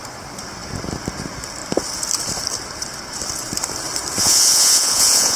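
Dry fallen leaves crackling and rustling underfoot as someone steps through leaf litter, with scattered small crunches over a steady hiss that grows louder near the end.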